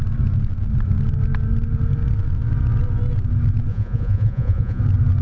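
Ferrari 458 Italia's V8 and road noise heard inside the cabin at speed, the engine held at fairly steady revs with a deep, even drone.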